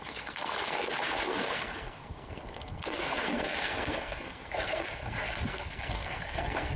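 Water sloshing and splashing around a person's legs as he wades through a shallow pond, in three surges a second or two long.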